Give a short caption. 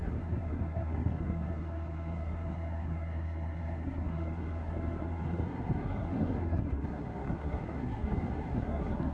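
Small single-cylinder motorcycle engine running steadily.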